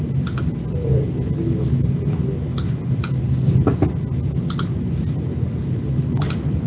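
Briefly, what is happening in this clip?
Scattered clicks of a computer mouse, about eight to ten at irregular intervals, some in quick pairs, as a presentation is opened for screen sharing. A steady low room hum runs underneath.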